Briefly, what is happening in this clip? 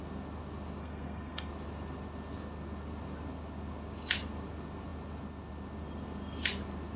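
Hair-cutting scissors snipping through hair.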